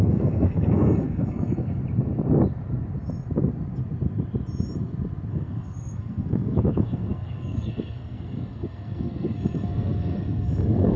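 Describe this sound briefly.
Approaching Union Pacific freight train led by several diesel locomotives.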